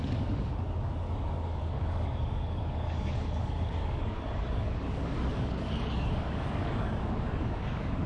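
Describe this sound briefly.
Steady street-traffic and riding noise while moving along a road: a low engine and wind rumble, with passing motorbikes and scooters and a few short high tones through it.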